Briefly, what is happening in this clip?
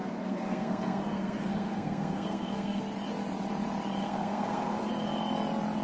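An engine running at a steady speed: a constant low hum with a fainter, higher steady drone over a background hiss.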